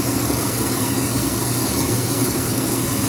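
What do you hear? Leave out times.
Mushrooms sizzling on a hot metal pan, a steady hiss over a low hum.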